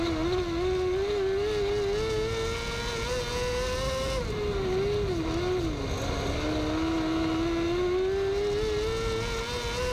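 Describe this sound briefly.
Wingless 600 micro sprint car's 600cc motorcycle engine at racing speed, heard from the cockpit. Its note climbs along each straight and drops sharply into each corner.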